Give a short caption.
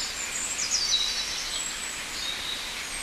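Small birds chirping and twittering in short scattered bursts over a faint hiss.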